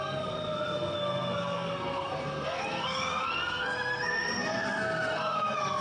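Several emergency-vehicle sirens sounding at once from vehicles passing by: a held tone, quick short sweeps in the first couple of seconds, and a slow wail that rises for about a second and a half and then falls away.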